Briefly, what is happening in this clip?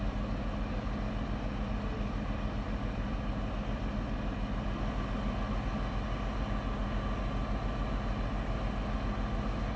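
Crane truck's diesel engine running steadily at a constant speed, driving the lorry-mounted hydraulic crane that holds the boat.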